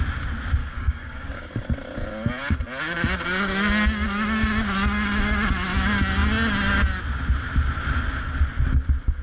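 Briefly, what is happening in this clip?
Dirt bike engine revving up and down under hard riding, with frequent knocks and clatter as the bike jolts over rough ground and rocks, and a heavy low rumble of wind on the microphone.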